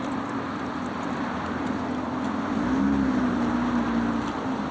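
A motor vehicle's engine hum, swelling as it passes about three seconds in and then easing off, over steady traffic noise.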